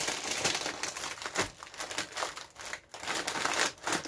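Crinkling and rustling of a plastic biscuit packet being handled and torn open, in a continuous crackle of small irregular crackles.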